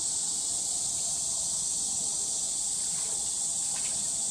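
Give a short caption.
Steady high-pitched chorus of summer insects.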